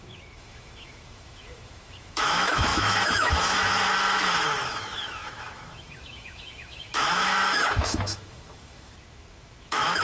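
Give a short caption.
Electric starter cranking the 2001 Bombardier Traxter 500's single-cylinder four-stroke engine in three bursts, the first the longest, with sharp pops among the cranking. The engine is being cranked on starting fluid sprayed into the carburetor throat, trying to get it to fire.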